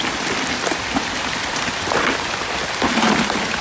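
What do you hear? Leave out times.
Light rain falling, with a few scattered soft taps and rustles.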